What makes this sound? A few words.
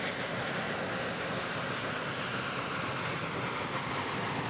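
steam train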